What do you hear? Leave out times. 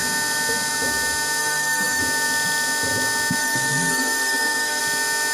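Underwater ambience: a steady mechanical hum with several fixed whining tones, overlaid with irregular crackling and a few sharper clicks.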